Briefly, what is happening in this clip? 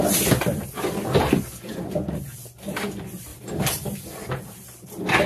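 Heavy 6/3 electrical cable being pulled by hand from overhead joists, its sheath sliding and rubbing against the wood and itself in a series of uneven pulls.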